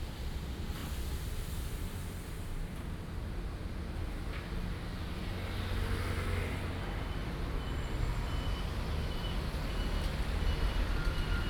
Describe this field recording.
Walking on the road, Traffic sound, The town, Bird calls